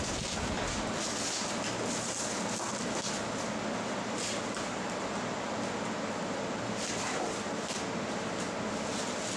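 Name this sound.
plastic wrap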